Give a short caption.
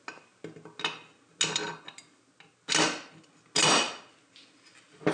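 Metal parts being worked by hand: scattered clinks and knocks.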